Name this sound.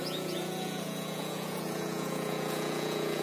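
motor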